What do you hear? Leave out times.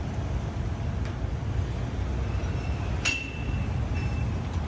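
Steady low rumble of street traffic.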